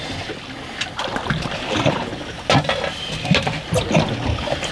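Water lapping and splashing against the hull of a drifting fiberglass center-console boat, with a few sharp knocks and rustles as a large tautog is handled; the loudest knock comes a little past halfway.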